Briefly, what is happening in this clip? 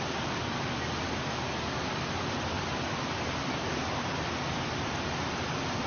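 Floodwater rushing across a road, a steady, unbroken noise.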